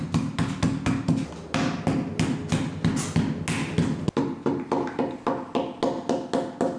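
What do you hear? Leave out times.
Wooden mallet beating a sheet of zisha (purple) clay flat.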